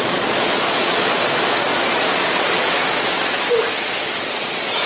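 Steady, unbroken rushing of water, an even hiss without swells or breaks.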